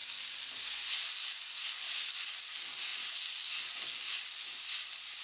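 Sliced onions, green peppers and mushrooms sizzling in hot olive oil in a frying pan with a steady hiss. A few knocks and scrapes come through as the pan is tossed on the stove.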